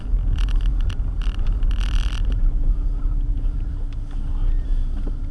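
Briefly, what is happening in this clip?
Low rumble of a car's engine and tyres on packed snow, heard through a dashcam inside the cabin as the car drives slowly, with a few short knocks.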